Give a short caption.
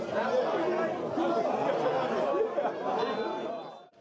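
Indistinct chatter of several people talking at once around the pitch, with no single clear voice.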